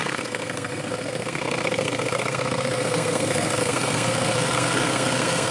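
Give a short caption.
Modified four-stroke 120cc underbone motorcycle engine idling through an open aftermarket exhaust, revved now and then.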